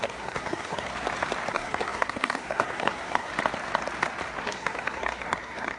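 Audience applauding, many hands clapping at once; it breaks out suddenly and keeps up steadily.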